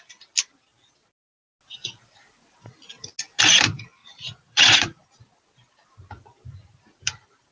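Handling noise from a DSLR camera being moved by hand: a quick run of small clicks, then two louder, brief scuffing bursts about a second apart, and a few faint ticks.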